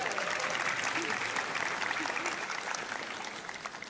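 Crowd applauding: dense clapping, loudest at first and gradually dying down toward the end, with a few voices mixed in.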